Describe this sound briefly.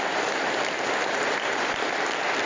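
A large audience applauding steadily, a dense even patter of many hands clapping.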